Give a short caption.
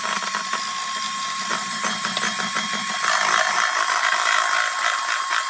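Small electric mixer whisking egg whites to stiff peaks for meringue: a steady motor whine with the beaters rattling against the bowl.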